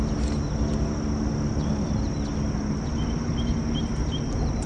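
Steady high-pitched insect drone, typical of crickets, over a low outdoor rumble, with four short high bird chirps about three seconds in.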